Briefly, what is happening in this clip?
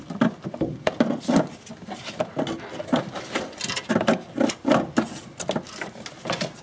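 Hard plastic cowl panel of an Opel Corsa C being handled and pressed into place below the windscreen: a fast, irregular stream of plastic clicks, taps and knocks.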